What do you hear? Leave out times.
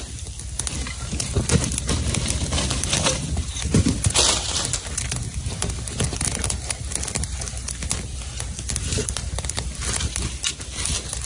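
Small kindling fire crackling in a titanium folding box stove.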